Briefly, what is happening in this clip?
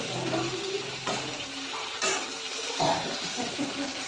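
Metal ladle scraping and knocking against a metal kadhai while pork and capsicum are stir-fried, the oil sizzling steadily underneath.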